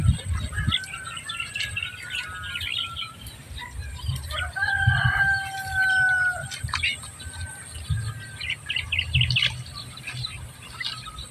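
A rooster crowing once, a long held call about five seconds in, with small birds chirping on and off and a faint low rumble underneath.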